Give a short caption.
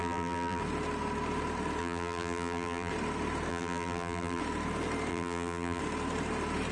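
Erkunt Kısmet 55e B tractor's diesel engine running steadily under load as it pulls a nine-tine chisel plough through the soil.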